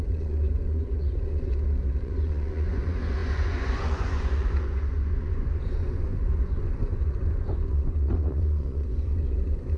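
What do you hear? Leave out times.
Loud, steady low rumble of a bike ride on the road.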